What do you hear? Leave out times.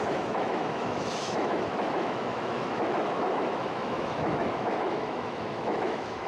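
N700A Shinkansen train accelerating out of the station past the platform: a steady rush of wheels on rail and running gear, with a few sharp clicks.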